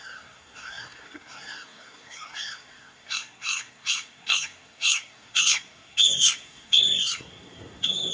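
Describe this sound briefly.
Birds calling over open water, with many separate calls throughout.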